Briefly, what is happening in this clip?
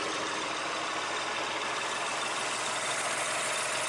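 John Deere 300B backhoe loader's engine idling steadily.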